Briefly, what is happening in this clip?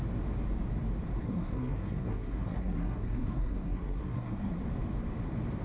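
Car driving along a road: steady low rumble of tyre and engine noise heard from the moving car, with no change in speed or events.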